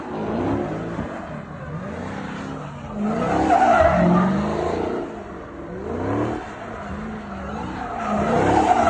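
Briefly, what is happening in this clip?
Dodge Charger V8 revving hard while spinning donuts, tyres squealing.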